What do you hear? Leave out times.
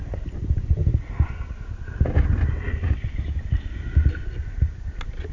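Muffled underwater noise picked up by a camera held below the surface: a low rumble of moving water with irregular knocks and clicks, likely from handling of the camera housing.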